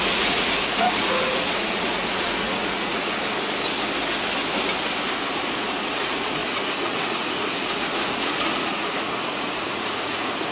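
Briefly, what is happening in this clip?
Automatic corrugated-carton folder gluer running.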